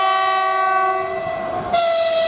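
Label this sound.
freight train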